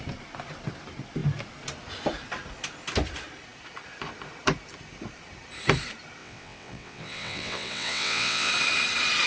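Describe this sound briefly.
Cordless power drill whirring as it drives screws to refix a loose cabin ceiling panel.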